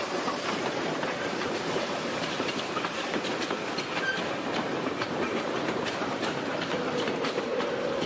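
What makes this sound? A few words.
steam locomotive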